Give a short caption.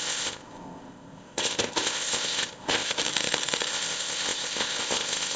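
Gasless flux-core MIG welding arc crackling and spitting on 3 mm steel plate, with the wire on positive electrode, the wrong polarity for flux-core wire, which throws a lot of spatter and gives less heat into the work.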